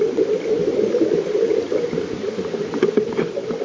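Muffled underwater noise from a camera under the sea: a steady rush of water, with a sharp click at the start and two more close together about three seconds in.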